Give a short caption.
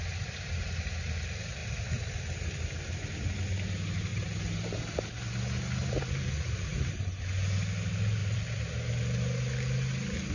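Outdoor traffic ambience.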